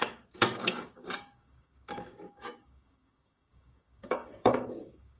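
Metal parts of an old Aux Mines de Suède cast-iron hand plane being taken apart by hand: clicks and metal-on-metal scrapes as the lever cap is worked loose and lifted out, with a short ringing tone about two seconds in. Near the end come a few knocks as parts are laid on the wooden bench.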